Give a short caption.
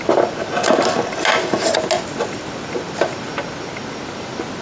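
A folded sheet of paper being handled and crinkled between the fingers: irregular crackles and rustles.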